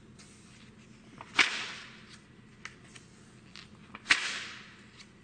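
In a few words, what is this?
page turning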